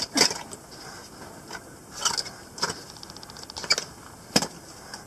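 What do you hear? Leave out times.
Steel crampon points scraping and clicking against rock during a scramble, an irregular series of sharp scrapes and knocks.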